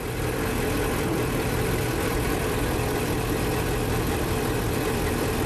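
The 4.6-litre V8 engine of a 2009 Ford E250 van idling steadily, with no revving.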